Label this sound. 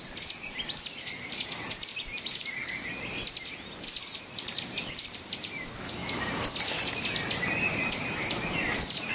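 tamarin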